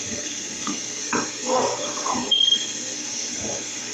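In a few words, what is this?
screwdriver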